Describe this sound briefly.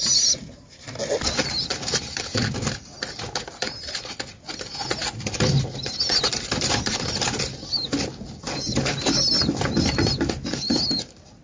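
A young pigeon repeatedly calling in high, wavering squeaks.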